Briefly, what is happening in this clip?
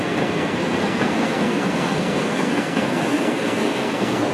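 Freight train of covered hopper cars rolling past at speed: a steady rumble and rattle of steel wheels on the rails with clickety-clack over the joints.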